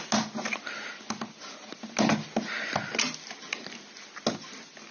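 A metal blade scraping and cutting away plastic around a drilled hole in a laptop's plastic case: irregular scratches and clicks, a few sharper than the rest.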